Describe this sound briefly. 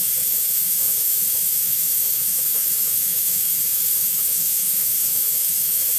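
Bathroom sink tap running, a steady hiss of water into the basin.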